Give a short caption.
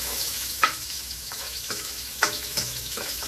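Chopped garlic sizzling in hot oil in a nonstick wok.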